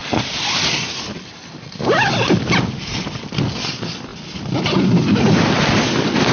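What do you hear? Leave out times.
Zippers being pulled and the nylon of a Naturehike VIK 1 backpacking tent, a sleeping bag and an inflatable sleeping pad rustling and crinkling in irregular bursts as a person moves about settling in to sleep.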